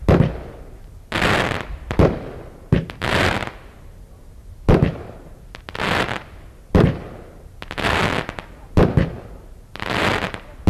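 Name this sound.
fireworks cake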